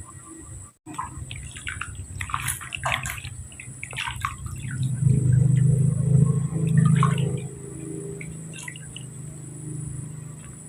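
Water splashing and dripping in a plastic basin as a baby monkey is washed by hand, with water scooped up and trickled over its head. A louder low rumble swells in the middle.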